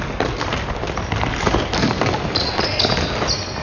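A basketball bouncing on a wooden gym floor amid players' running footsteps. A few short, high sneaker squeaks come in the second half.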